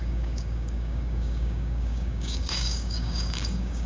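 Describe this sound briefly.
Small bell on a cat toy jingling in short shakes.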